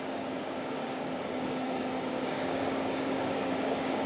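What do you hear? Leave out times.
Heavy truck engine idling, heard in the cab, with a steady hum.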